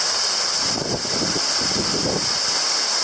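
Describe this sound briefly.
Waterfall and falling water rushing over rock: a steady hissing rush.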